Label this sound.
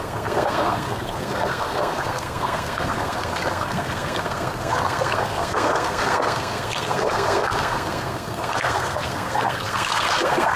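waves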